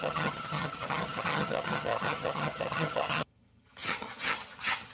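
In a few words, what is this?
hand tool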